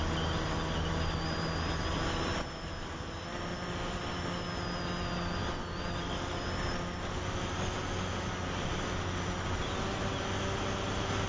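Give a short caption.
Electric brushless motor and propeller of a small foam delta-wing RC plane droning steadily, heard through the onboard camera's microphone with wind rush over the airframe.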